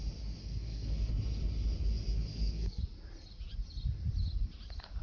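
Insects buzzing steadily at a high pitch, with wind rumbling on the microphone that stops suddenly about halfway; a few short bird chirps in the second half.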